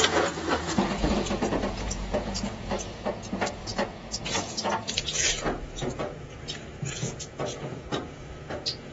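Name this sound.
knife sharpening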